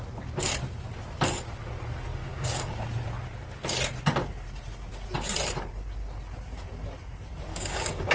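Hand tools clinking and scraping against a car's front brake disc and hub: a few short, separate clinks and scrapes at irregular intervals of a second or so.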